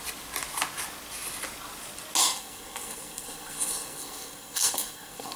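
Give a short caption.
A fixed-blade knife being drawn from its leather sheath and handled: faint rubbing and rustling.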